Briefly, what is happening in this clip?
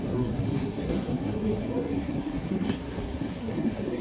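Passenger train running on the Sakleshpur ghat line, heard from aboard: a steady rumble of wheels on the rails.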